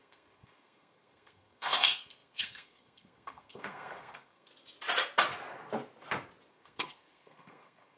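A ceramic mug and plate clinking and clattering in several short bursts of knocks as they are picked up and handled.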